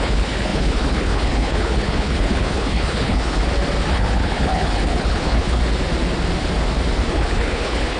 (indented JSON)
{
  "title": "Fairfax, Fair Oaks Mall, Waterfall",
  "date": "2011-11-01 18:20:00",
  "description": "USA, Virginia, Mall, Water, Fountain, Binaural",
  "latitude": "38.86",
  "longitude": "-77.36",
  "altitude": "128",
  "timezone": "America/New_York"
}